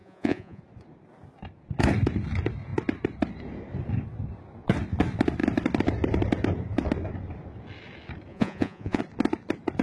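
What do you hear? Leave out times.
Aerial fireworks display.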